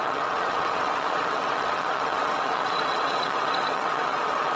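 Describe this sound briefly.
Milling machine spindle running with a steady whine over a hiss during a light cleanup cut.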